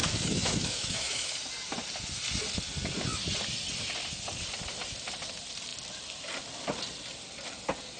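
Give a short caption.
Small narrow-gauge steam locomotive hissing steam as it runs slowly along the track.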